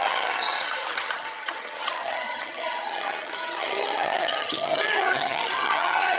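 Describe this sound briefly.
Live basketball game in a gym: a ball bouncing on the hardwood court, sneakers squeaking and players and spectators calling out, echoing in the hall.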